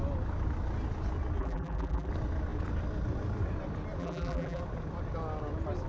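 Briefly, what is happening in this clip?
Busy city street ambience: a crowd of voices over a low traffic rumble.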